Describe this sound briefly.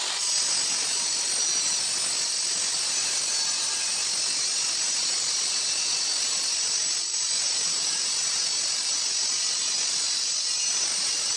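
A power tool running steadily.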